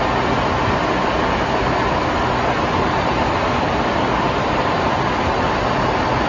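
Steady in-flight noise of a jet aircraft heard from inside: an even rush of airflow and engines at cruise, unchanging in level.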